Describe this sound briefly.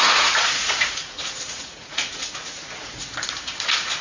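Hammerstone striking a small flint core held on a stone anvil in bipolar knapping.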